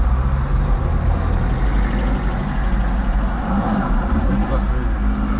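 Car engine idling in a stationary car, heard from inside the cabin as a steady low rumble, with traffic passing in the next lane.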